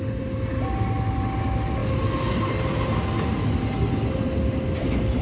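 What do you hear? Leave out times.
A pulp freight train's wagons running fast over a level crossing: a steady rumble and rattle of wheels on rails with occasional clacks.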